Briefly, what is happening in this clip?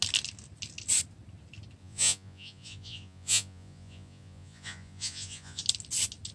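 Hand pruning shears snipping twigs off a dug-up yellow mai (Ochna) tree: a long series of sharp clicks and cuts, with the leafy branches rustling in short bursts as they are handled.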